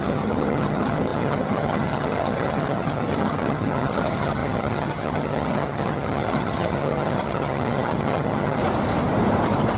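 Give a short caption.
Narrow-gauge steam train passing close by: a Hunslet 0-4-0 saddle-tank locomotive and its carriages, the wheels clattering over the rail joints with a steady run of clicks.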